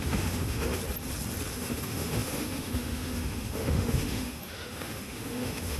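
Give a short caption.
Mountain bike riding down a muddy downhill trail, heard from the bike-mounted action camera: a steady rush of wind and tyre noise with low rumble and light knocks and rattles from the bike.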